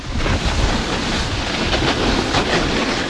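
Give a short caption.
Wind rushing over the camera microphone and a Capita Spring Break Slush Slasher snowboard's edges scraping across packed, chopped snow, swelling in repeated surges as it carves turn after turn.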